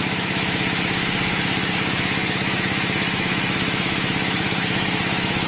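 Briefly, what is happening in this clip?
Band sawmill running steadily as pine logs are fed through and sawn into slabs: a constant machine hum with a broad hiss over it, unchanging throughout.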